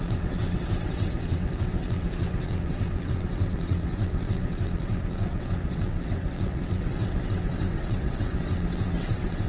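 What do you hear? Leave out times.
Diesel locomotive's engine running steadily, a low, even hum with a fine regular pulse.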